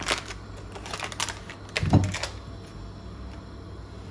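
Foil butter wrapper crinkling and a knife clicking as a piece of butter is cut off, a few sharp rustles and clicks, with a louder knock about two seconds in.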